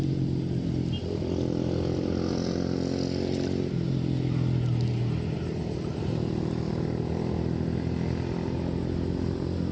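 A motor engine running steadily, a little louder about three and a half to five and a half seconds in.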